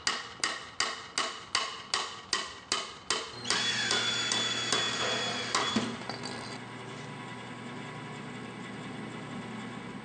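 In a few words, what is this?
hammer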